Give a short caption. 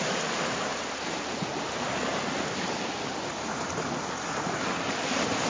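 Waves washing in, with wind.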